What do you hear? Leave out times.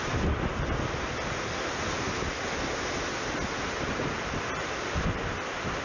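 Typhoon wind and torrential rain: a loud, dense, steady rush of driving rain, with gusts surging low down as the wind buffets the microphone.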